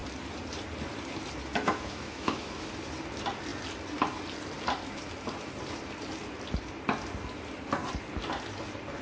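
Wooden spatula stirring onion-tomato masala in a non-stick kadai, scraping and knocking against the pan about once or twice a second over a faint, steady frying sizzle.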